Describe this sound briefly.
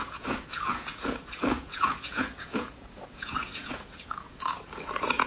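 Ice being bitten and crunched between the teeth, many quick crunches in a row.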